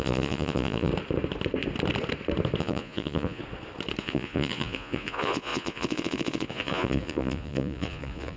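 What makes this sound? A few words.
paintball marker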